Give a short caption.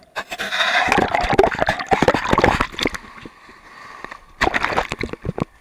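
Seawater splashing and sloshing over an action camera's housing in the surf, with many sharp knocks and scrapes against the housing.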